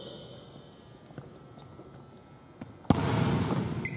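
A basketball bouncing once on a hardwood gym floor: a single sharp hit about three seconds in, after a quiet stretch of room noise.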